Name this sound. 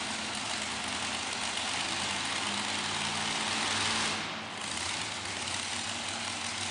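tractor engine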